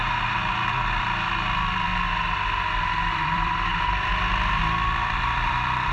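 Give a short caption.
Motorcycle engine running steadily at road speed, with wind and road noise. The engine note shifts a few times.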